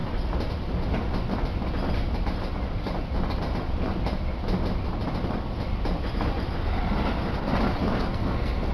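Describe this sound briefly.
Tobu Isesaki Line electric train heard from inside the carriage while running: a steady rumble of wheels on rail, with clicks as the wheels pass over rail joints.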